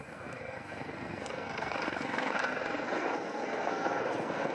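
Mil Mi-24 Hind attack helicopter flying past, its five-bladed main rotor and two turboshaft engines growing louder over the first two seconds, then holding steady, with a fast even beat from the rotor.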